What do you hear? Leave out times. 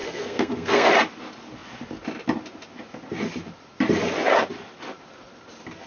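Kite string being wrapped around a folded cotton T-shirt: irregular rubbing swishes of string and fabric under the hands.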